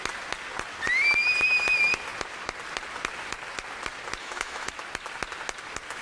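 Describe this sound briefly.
Concert hall audience applauding.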